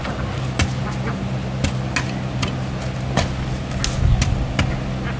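Long-handled digging tool striking into hard, stony soil, about six sharp strikes roughly a second apart.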